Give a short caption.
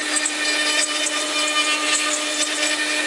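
Spindle of an LH-8101 CNC router (machining center) running with a steady whine while a fine carving bit mills a relief into wood, with an even hiss of cutting.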